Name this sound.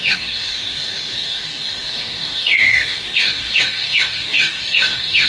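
bird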